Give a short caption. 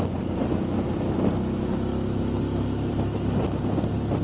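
Suzuki V-Strom DL650's V-twin engine, fitted with an aftermarket Akrapovic exhaust, running steadily at low town speed, mixed with wind and road noise.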